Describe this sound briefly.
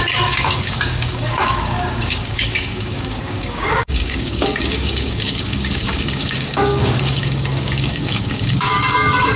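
Battered banana slices and vegetable fritters deep-frying in two woks of hot oil, sizzling steadily.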